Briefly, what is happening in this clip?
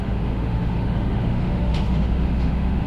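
LiAZ bus engine running with a steady low drone whose pitch shifts a little.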